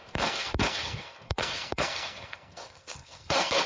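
Smith & Wesson M&P9 2.0 9mm pistol firing about seven shots in short strings: two pairs, then three in quick succession near the end.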